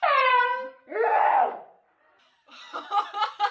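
A young woman screams twice, each cry sliding down in pitch, then lets out a breathier yell; after a short pause she bursts into laughter, about four or five quick laughs a second.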